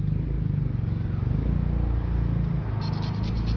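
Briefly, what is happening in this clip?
Knife scraping and cutting a freshly caught tilapia on a concrete floor.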